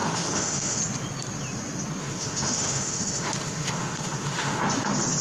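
Insects trilling in a high, pulsing chorus that swells and fades several times, with scattered faint clicks.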